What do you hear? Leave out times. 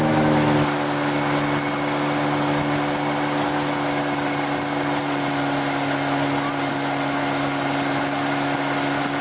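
Tow boat's engine running steadily at towing speed.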